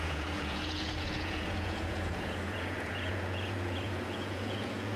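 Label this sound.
vehicle engine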